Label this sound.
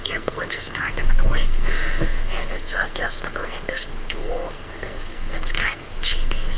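whisper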